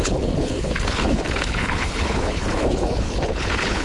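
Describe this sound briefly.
Wind rushing over a helmet or handlebar camera microphone with mountain bike tyres rolling over loose gravel and dirt, and the bike rattling on the rough trail surface at speed.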